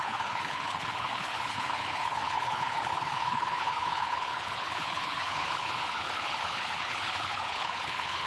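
Model trains running on the layout: a steady whir from the locomotive motors with wheels rolling over the track, with a hum that wavers slowly in pitch.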